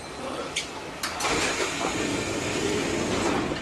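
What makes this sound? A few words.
train door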